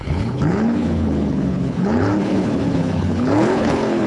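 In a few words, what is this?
engine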